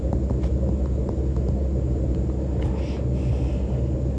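A steady low background rumble, with faint light ticks of a stylus writing on a tablet screen.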